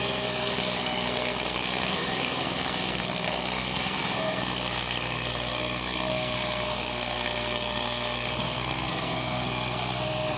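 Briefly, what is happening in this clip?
Massey Ferguson 240 tractor's three-cylinder diesel engine running under heavy load as it pulls a fully loaded soil trolley.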